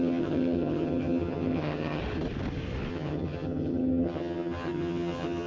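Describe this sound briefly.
KTM 250 SX two-stroke engine with a KTM factory expansion chamber and Pro Circuit R304 shorty silencer, ridden hard. Its revs climb and fall repeatedly as the throttle is opened and chopped.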